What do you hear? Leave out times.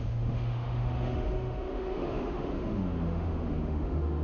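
A small car's engine heard from inside the cabin, driving at low speed.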